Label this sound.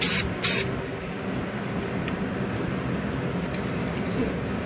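spray paint can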